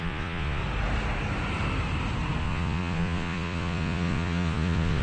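Steady road traffic noise with a low rumble.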